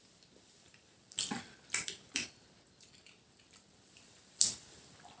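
Mouth sounds of people eating steamed momos: a few short, wet lip smacks and chewing clicks with quiet between, the sharpest near the end.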